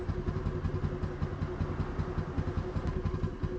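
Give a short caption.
Honda Navi scooter's small single-cylinder four-stroke engine running at a steady speed, heard from on the scooter as it rides.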